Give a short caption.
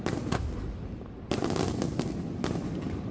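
Aerial fireworks shells bursting in rapid salvos.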